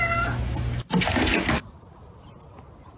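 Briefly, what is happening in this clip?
Cat meowing.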